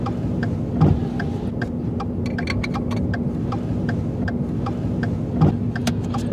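Irregular sharp ticks, a few each second, over a steady low hum.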